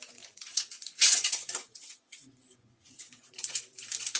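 Irregular rustling and clicking handling noises, with a longer crinkling stretch about a second in and a few more clusters of clicks near the end.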